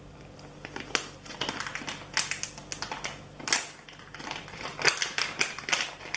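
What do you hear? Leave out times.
Plastic packaging pouch crinkling and crackling as it is handled and opened, in two long spells of sharp crinkles with a pause between them.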